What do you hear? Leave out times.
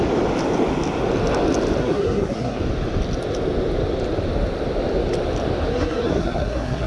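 Steady wind buffeting the microphone, mixed with surf washing up the beach.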